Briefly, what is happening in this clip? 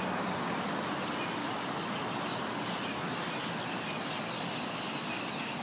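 A huge flock of starlings calling overhead: a dense, steady wash of many birds at once, with a few short high chirps standing out.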